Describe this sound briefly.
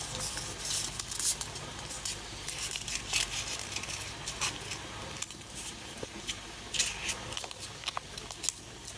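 A sheet of origami paper being folded and creased by hand: faint, scattered crinkles and taps over a low steady hum.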